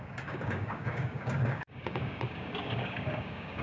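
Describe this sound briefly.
Kobelco SK210 long-reach hydraulic excavator's diesel engine running steadily while its bucket works a pile of large stones, with rocks clattering and knocking at irregular intervals.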